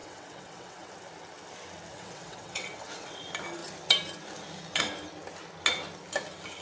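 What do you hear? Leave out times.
Thick onion-tamarind pickle simmering in oil in a metal pot, a steady bubbling sizzle, as it is cooked down until the oil separates.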